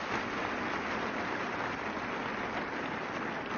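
Audience applauding steadily: dense, even clapping from many hands.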